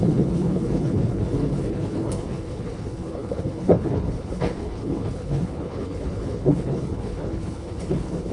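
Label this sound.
train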